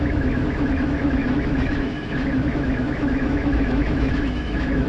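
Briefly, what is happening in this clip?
Creality K1C 3D printer printing at high speed: a steady whir with a fast chatter from the print head's rapid back-and-forth moves.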